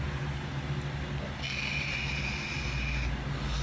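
A vape (e-cigarette) being drawn on: a hiss of air through the device lasting about a second and a half, starting about one and a half seconds in, over a steady low hum.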